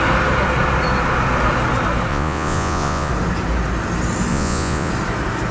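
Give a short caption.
Steady road noise inside a moving car's cabin: the engine and tyres running on the road.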